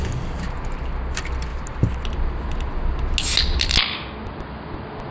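Light clicks of a Corona beer can being pulled from its pack. About three and a half seconds in, the can's pull tab cracks open with a sharp snap and a short fizzing hiss.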